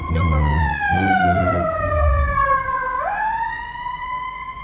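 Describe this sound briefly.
Fire-response vehicle's siren wailing: each cycle jumps up quickly in pitch.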